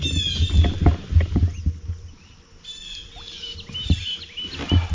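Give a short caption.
Knocks and thumps on a kayak hull, with water splashing, as a bass is fought and landed at the side of the boat. Birds sing repeated chirping phrases throughout.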